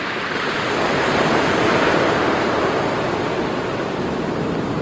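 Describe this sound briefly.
Small surf breaking and washing up a cobble-and-pebble beach on the incoming tide.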